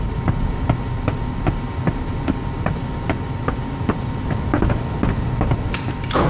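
Brisk footsteps on a hard stone tile floor, a steady two to three steps a second, with a few louder steps about four and a half to five and a half seconds in, over a faint low hum.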